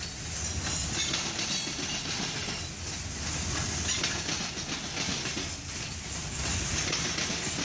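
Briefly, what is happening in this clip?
Covered hopper cars of a freight train rolling past, with a steady rumble and hiss of steel wheels on the rails.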